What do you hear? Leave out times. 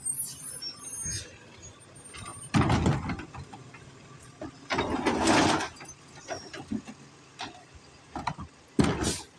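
Garbage truck working at the curb: its diesel engine running under a series of loud bangs and clanks, with short hisses of air brakes.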